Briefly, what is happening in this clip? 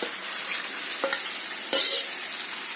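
Yogurt-marinated chicken dropping into a pan of frying masala, which sizzles steadily, while a metal spoon scrapes and knocks against the bowl and pan a few times.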